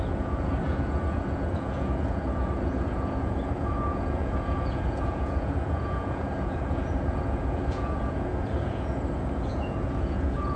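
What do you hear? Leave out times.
Steady low rumble of a large railroad yard.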